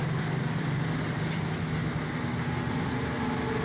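Steady mechanical background rumble with a faint low hum that shifts in pitch, like a running engine or motor. A faint light click about one and a half seconds in.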